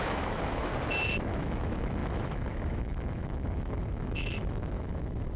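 Wind rushing and buffeting over the microphone of a moving road vehicle, mixed with the low rumble of its engine. Two short high beeps, one about half a second in and one about four seconds in.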